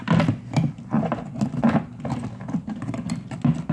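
Clear plastic zip-top bag crinkling and rustling as it is handled, with irregular small clicks and a couple of sharper taps.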